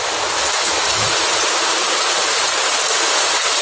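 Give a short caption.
Rain falling steadily: an even hiss with a few faint drip ticks.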